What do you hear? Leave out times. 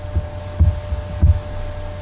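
Steady low electrical hum with a few faint high tones, broken by a few short clicks from the computer's mouse and keyboard.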